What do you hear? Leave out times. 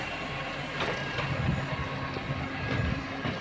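Iveco side-loader garbage truck running, its engine note rising and falling as the hydraulic arm grabs, lifts and empties wheelie bins, with several sharp clunks of the bins knocking against the arm and hopper.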